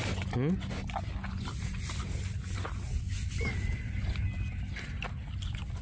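Pig snuffling and chewing close by as it eats food off the dirt, a low steady rumble with a few soft clicks.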